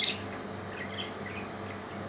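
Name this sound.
budgie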